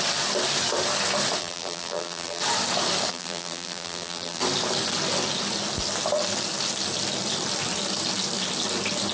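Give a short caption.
Bitter gourd slices frying in hot mustard oil in a non-stick kadai, a steady sizzle.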